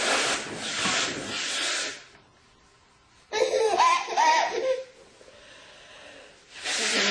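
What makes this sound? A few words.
nose blowing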